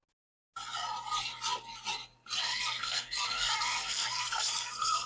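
A spoon stirring thin sauce in a stainless-steel saucepan, scraping and rasping against the pan. It starts about half a second in and runs with a couple of short breaks.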